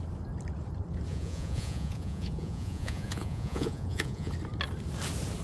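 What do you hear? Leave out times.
Footsteps on loose riverbank rocks, with scattered clicks of stones knocking underfoot, over a steady low rumble.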